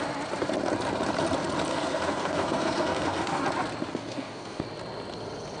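Traxxas TRX-4 RC crawler working over rock: its small electric motor and gears running under load, with tyres scrabbling and stones crunching and clattering. The clatter eases off about three and a half seconds in.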